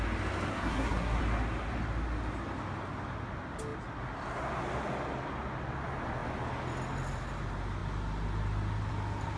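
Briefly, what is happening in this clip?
1999 Hino Blue Ribbon non-step city bus's diesel engine idling at a stop.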